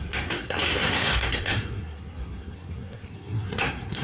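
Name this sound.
paper wrapper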